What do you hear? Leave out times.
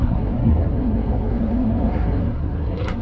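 Scania truck driving along: steady diesel engine drone with road and tyre noise, heard from inside the cab.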